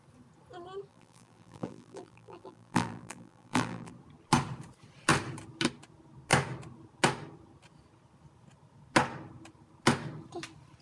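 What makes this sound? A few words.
cake pan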